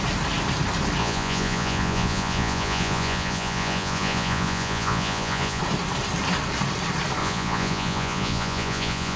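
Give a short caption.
Heavy rain from a thunderstorm falling steadily, an even, constant hiss with no thunderclap standing out.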